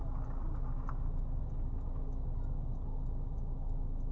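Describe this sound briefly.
Steady engine and road noise of a moving car heard from inside, with faint ticking at an even pace.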